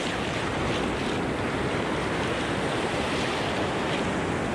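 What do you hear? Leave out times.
Ocean surf washing and foaming in the shallows, with steady wind buffeting the microphone.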